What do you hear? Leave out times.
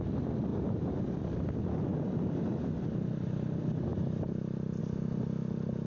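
Small motorcycle engine running while riding.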